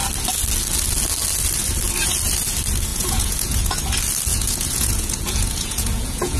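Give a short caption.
Paarai fish steaks shallow-frying in oil in a cast-iron pan, a steady sizzle. A few light clicks and scrapes come from a steel slotted spoon on the pan as the pieces are lifted out.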